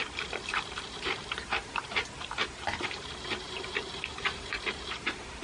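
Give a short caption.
Close-miked chewing of a mouthful of zucchini-noodle pesto pasta.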